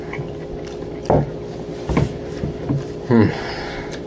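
A drinking glass set down on a wooden table: one sharp knock about a second in, then a softer knock about a second later, over a faint steady room hum.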